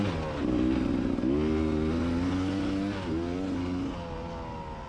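Enduro motorcycle engine revving, its pitch climbing and dropping several times as the throttle is opened and shut, then dying away near the end.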